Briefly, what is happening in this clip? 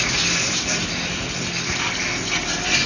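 Compressed-air spray gun with a red siphon cup hissing steadily as it blasts onto an opened motorcycle engine casing, with scattered clicks and rattles of metal.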